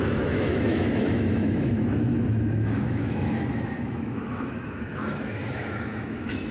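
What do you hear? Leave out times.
Double-stack intermodal container cars of a freight train rolling past close by: a steady, loud rumble of steel wheels on rail.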